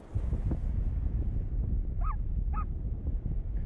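Wind buffeting the microphone in a heavy low rumble. A little past halfway come two short, high-pitched barks from a Shetland sheepdog chasing seagulls.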